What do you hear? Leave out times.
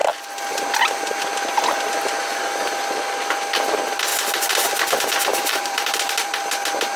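Small handling sounds of work on a slate clock case: scattered taps and light knocks.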